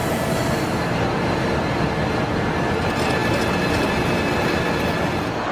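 Steady industrial din of truck assembly-line machinery, with faint steady whining tones over it; the sound changes near the end.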